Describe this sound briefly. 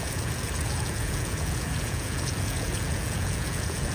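Steady light patter of water on a puddle and wet ground, with a few faint ticks over a low rumble.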